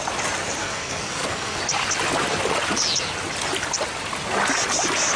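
Water sloshing and splashing as hippos wade and shove through a shallow, muddy river, with a quick run of high chirps, about four a second, near the end.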